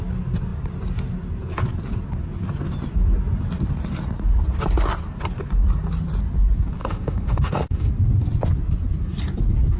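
Small metal hand trowel scraping and scooping dry, crumbly soil, with the soil and clods dropping into a plastic plant pot; irregular scrapes and sharp ticks.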